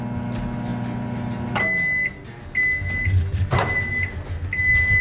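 Hamilton Beach microwave oven running with a steady hum, then it stops about a second in. Its end-of-cycle beeper sounds four times, half-second beeps about a second apart, signalling that the heating is done. A sharp click about three seconds in as the door is pulled open.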